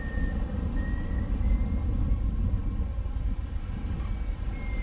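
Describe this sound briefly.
Wind rushing over the microphone of a camera mounted on a hang glider in flight, a heavy low rumble that swells and eases.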